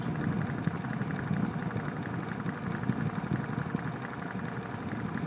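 A machine or motor running with a steady low rumble.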